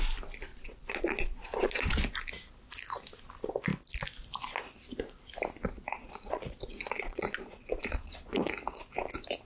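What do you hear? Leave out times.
Close-miked eating sounds of a person spooning and chewing ice cream cake: wet mouth smacks, chewing and small sharp clicks. Two spells of low rumble.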